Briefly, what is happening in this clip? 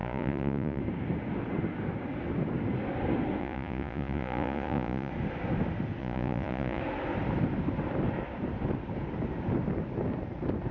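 Airbus A330-300 twin jet engines at takeoff thrust as the airliner rolls, lifts off and climbs out: a loud, steady, rumbling noise.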